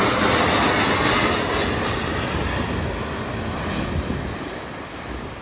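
Twin-engine jet airliner passing low overhead, its engine noise loudest at the start and fading steadily as it moves away.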